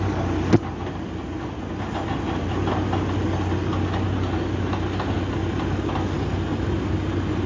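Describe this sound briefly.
Heavy diesel machinery running steadily, a constant low engine drone.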